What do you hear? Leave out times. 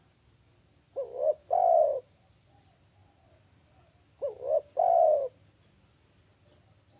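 Spotted dove cooing.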